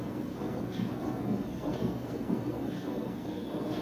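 Marker pen writing on a whiteboard, faint short strokes about once a second over a steady low rumble.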